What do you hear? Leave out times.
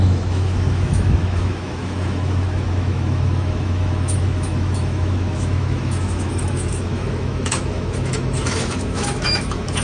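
Coins fed into a drinks vending machine with a run of small clicks.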